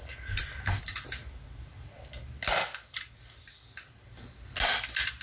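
Staple gun firing staples through upholstery fabric into a bamboo chair's seat frame: three sharp snaps about a second and a half apart, with a lighter one between the second and third, and faint handling noise from the fabric between shots.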